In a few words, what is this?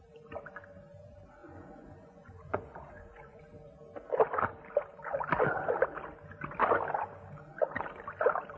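water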